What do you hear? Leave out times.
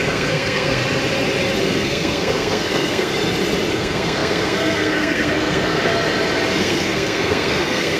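EP2D electric multiple unit approaching and passing close by.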